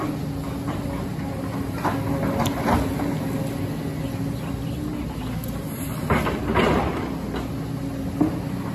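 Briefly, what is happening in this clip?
JCB tracked excavator's diesel engine running steadily under load, with the bucket scraping and knocking against rock and soil.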